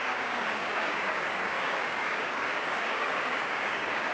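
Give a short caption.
Steady applause from many people clapping together.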